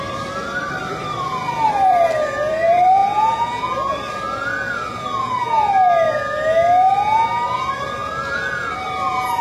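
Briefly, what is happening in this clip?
Emergency vehicle siren wailing.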